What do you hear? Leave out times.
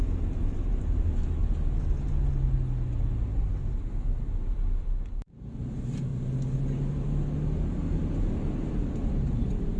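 Car engine and road rumble heard from inside the cabin while driving in traffic. The engine note slowly rises and falls with speed.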